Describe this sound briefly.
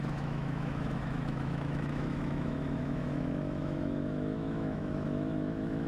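Husqvarna dirt bike engine running at a steady, moderate throttle, heard from the rider's seat with wind noise over the helmet microphone.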